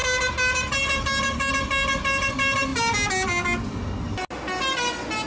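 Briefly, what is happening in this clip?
Truck's multi-tone 'telolet' air horn playing a fast tune of stepped notes over engine and road rumble.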